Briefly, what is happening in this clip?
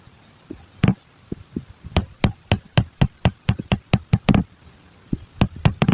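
Hand hammer striking a red-hot steel knife blank on an anvil, forging the blade.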